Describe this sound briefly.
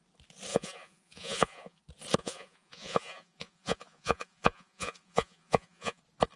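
Knife dicing an onion on a wooden cutting board.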